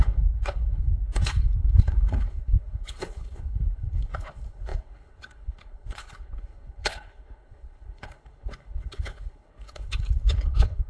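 Screwdriver prying at the seam of a plastic pest-repeller housing: a run of irregular sharp clicks and cracks of plastic, over a low rumble of the case being handled that is stronger at the start and near the end.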